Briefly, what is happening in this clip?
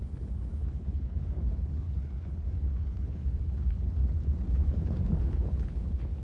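A car crash.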